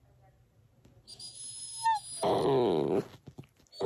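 Puppy vocalising: a short high squeak, then a drawn-out whine sliding down in pitch for just under a second, about halfway through. A soft rustling comes before it.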